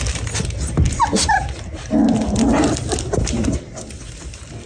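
Standard poodle puppies playing with plush toys: a few short high whimpers or yips about a second in, then a longer low puppy growl around two seconds in, with scuffling and small knocks throughout.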